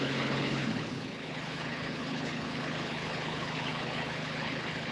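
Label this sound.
engine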